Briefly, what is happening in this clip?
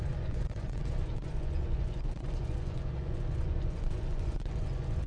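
Semi truck's diesel engine pulling a load up a long grade, heard from inside the cab.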